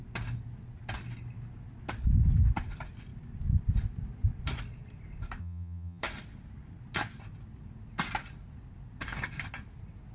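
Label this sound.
hoe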